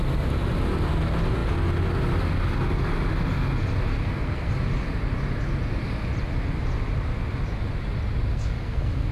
國防里, Hualien City - Environmental sounds
Aircraft flying through, Traffic Sound, Environmental sounds
Please turn up the volume
Binaural recordings, Zoom H4n+ Soundman OKM II
Hualien County, Taiwan, February 2014